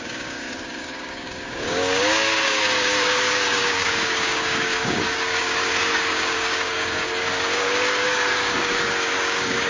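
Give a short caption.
Petrol brush cutter with a cultivator attachment.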